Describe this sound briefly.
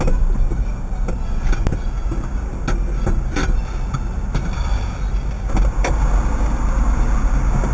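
Steady low rumble of a stopped car and the road around it, with a scatter of sharp clicks and knocks.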